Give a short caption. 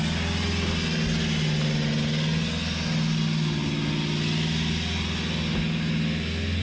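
Land Rover Defender 90's engine pulling hard up a steep, loose dirt track, its pitch shifting up and down as the throttle changes, with a steady hiss of tyres and gravel over it.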